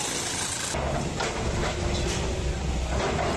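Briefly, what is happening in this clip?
A dense rushing noise.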